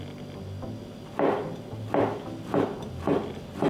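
Kitchen knife chopping crab sticks on a cutting board: five sharp knocks of the blade on the board, roughly every half second to two-thirds of a second, starting about one and a half seconds in.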